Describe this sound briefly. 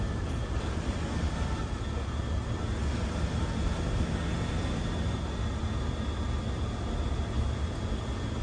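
Steady engine and road rumble heard from inside a moving AC sleeper bus, with vehicle horns tooting briefly a few times.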